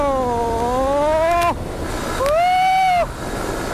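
Yamaha motorcycle riding along at speed, its engine and the rushing wind on the microphone making a steady rumble. Over it come two short pitched tones that glide in pitch: the first dips and climbs again over more than a second, the second rises, holds and falls near the middle.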